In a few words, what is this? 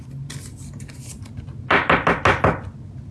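card pack wrapper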